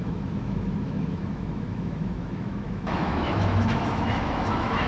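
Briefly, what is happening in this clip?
Outdoor city ambience: a steady low rumble of traffic.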